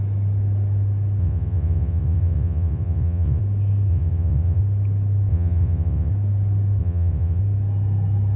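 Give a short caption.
Steady low hum and rumble inside a Mitsubishi high-rise lift car, unbroken throughout.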